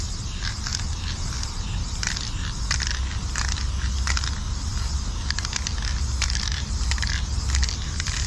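Irregular crunching and crackling, like footsteps through dry grass and gravel, over a steady low rumble.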